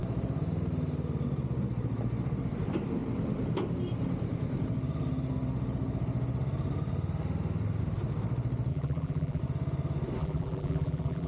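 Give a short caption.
Honda Rebel 500's parallel-twin engine running while riding through city traffic, its pitch rising and falling with changes of speed, over wind and road noise.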